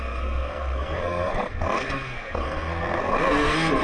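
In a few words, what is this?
motorcycle engine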